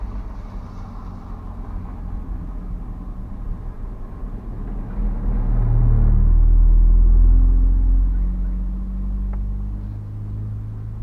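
A motor vehicle's engine passing close by, heard from inside a parked car: a low rumble that swells to its loudest about six and a half seconds in, then fades away.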